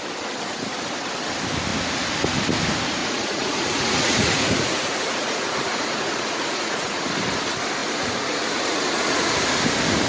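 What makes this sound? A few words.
wind and rain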